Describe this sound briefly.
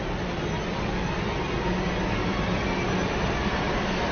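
A steady low rumbling drone with a hum under it, slowly growing louder.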